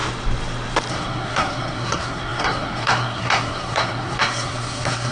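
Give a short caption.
Kitchen knife slicing banana and kiwi on a plastic cutting board.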